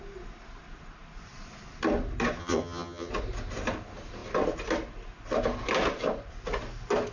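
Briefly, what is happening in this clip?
Handling of an RC rock crawler's hard plastic body on a workbench.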